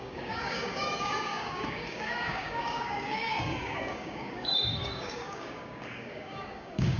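Echoing gym sound of volleyball players and spectators calling out, with a couple of dull ball thumps on the hardwood. About five seconds in comes a short, shrill referee's whistle, and about two seconds later a sharp slap as the volleyball is served.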